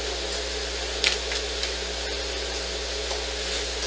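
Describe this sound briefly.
Steady low hum of room noise, like a fan or air handler running.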